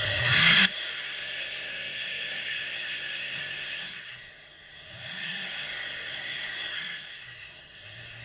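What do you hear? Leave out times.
Stihl two-stroke chainsaw revving.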